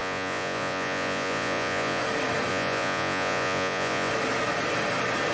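Hair dryer running steadily: a constant rush of air with a faint steady hum.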